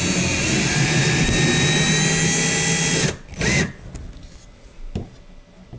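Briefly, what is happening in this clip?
Cordless drill driving screws into the threaded inserts of wooden bed rails.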